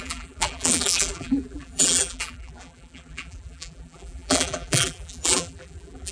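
Small buttons and beads clicking against each other and the ceramic bowls as they are sorted and dropped by hand: a handful of separate sharp clicks, with a lull in the middle.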